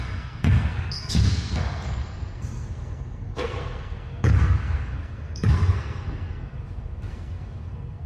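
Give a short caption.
A basketball bouncing on a hardwood gym floor: irregular dribbles and rebounds, each thud echoing in the large hall, with a few short high sneaker squeaks.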